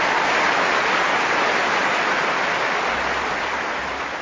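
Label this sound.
audience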